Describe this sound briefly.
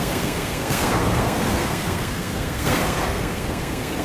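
Thunderstorm: a dense, steady hiss with rolling thunder swelling and fading several times.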